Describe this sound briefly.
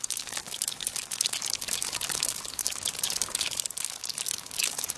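Snowmelt dripping from the eaves of a thatched roof onto wet stones and gravel: a dense, steady patter of many drops.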